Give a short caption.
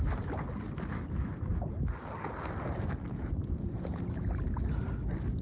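Wind buffeting the microphone in a steady low rumble, with water sloshing and a few sharp knocks.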